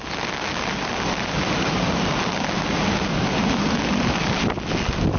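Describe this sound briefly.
Strong typhoon wind buffeting the microphone over the steady rush of a flooded, swollen river.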